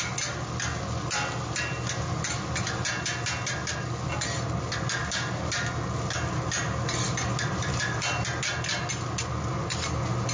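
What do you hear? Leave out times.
Two metal spatulas chopping and scraping potato on a hot flat-top griddle, with rapid, uneven clacks of steel on the griddle plate over a steady sizzle and a low hum.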